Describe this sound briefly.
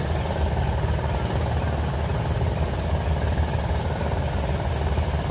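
Heavy engine running steadily with a low rumble.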